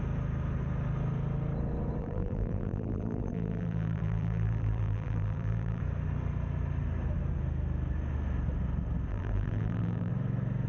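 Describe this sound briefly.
BMW F900XR motorcycle's parallel-twin engine running while riding.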